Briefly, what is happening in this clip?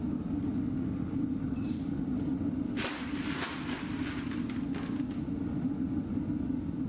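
Propane burner of a ToAuto metal-melting furnace running steadily while preheating the furnace and crucible, a continuous low sound.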